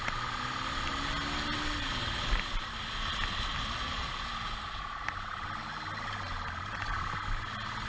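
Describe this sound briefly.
Motorcycle engine at speed, its revs climbing and easing off in turn, under a steady high tone and road noise.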